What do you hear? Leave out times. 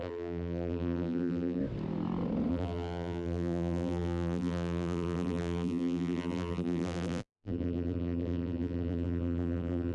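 KTM two-stroke enduro bike engine on rough trail, the throttle worked on and off so the pitch keeps rising and falling.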